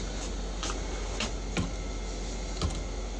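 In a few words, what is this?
magnet mechanism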